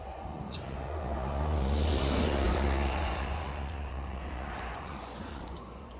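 A vehicle passing on the highway close by. It builds to a peak about one and a half to two and a half seconds in and fades away over the next few seconds, with a low rumble under it.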